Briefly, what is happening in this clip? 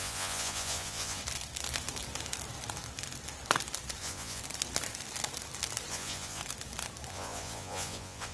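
Garlic fried rice with egg sizzling lightly in a hot wok, a steady scatter of small crackles and pops that slowly grows softer.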